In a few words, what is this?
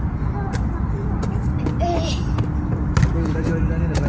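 basketball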